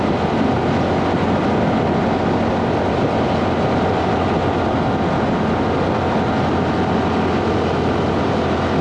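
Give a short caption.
Honda Super Cub's small single-cylinder four-stroke engine running at a steady cruise, mixed with the rush of wind and tyre noise on the bike-mounted microphone. There is no shifting or revving, only an even drone.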